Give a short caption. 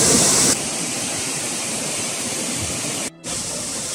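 River water rushing over rocks, a steady hiss.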